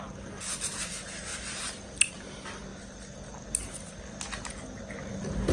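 Close handling noise: a few sharp clicks and light rubbing and rustling over a faint steady hum.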